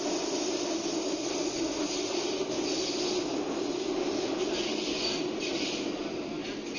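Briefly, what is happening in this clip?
Athens Metro Line 2 train running, heard from inside the carriage: a loud steady rumble with hiss.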